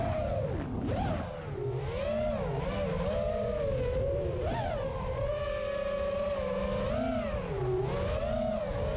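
FPV racing quadcopter's brushless motors (Cobra 2205 2300kv spinning HQProp 5x4x3 three-blade props) whining, the pitch rising and falling constantly with the throttle, with a sharp dip about half a second in, over a low rumble.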